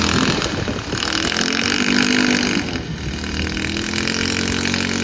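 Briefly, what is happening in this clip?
Quad bike (ATV) engine running as it rides over sand.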